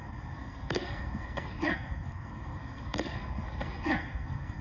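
A baseball smacking into a leather catcher's mitt twice, a little over two seconds apart, each catch followed about a second later by a short falling vocal grunt.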